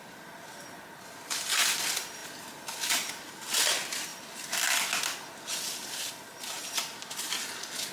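Plastic cling film crinkling as it is stretched and pressed around the rim of a bowl, in a series of short rustling bursts.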